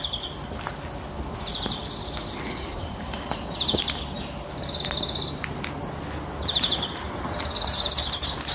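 Birds singing faintly in the trees: short trilled phrases every second or two, and near the end a run of quick notes falling in pitch, over a low steady hum.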